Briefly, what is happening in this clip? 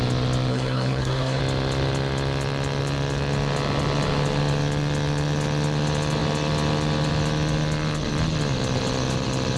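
Sigma 250 motorcycle engine running on the road. Its note dips and picks up again several times.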